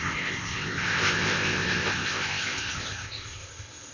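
A motor vehicle passing by, its low engine hum and road noise swelling to a peak about halfway through and then fading away.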